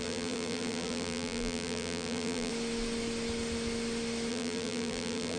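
Electric coil-bending machine's motor running idle with a steady two-note hum and a light even hiss, no bend underway.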